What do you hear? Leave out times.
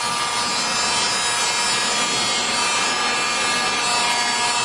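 A TOTAL 2000-watt electric heat gun running steadily, its fan motor whirring under a rush of blown hot air.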